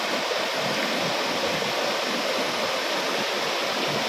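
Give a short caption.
Water rushing over a low rocky cascade in a forest stream.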